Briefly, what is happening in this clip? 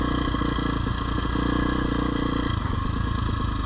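Husqvarna FE 250 four-stroke single-cylinder dirt bike engine running while being ridden.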